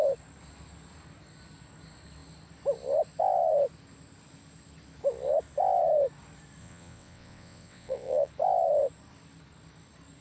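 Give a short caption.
Spotted dove cooing.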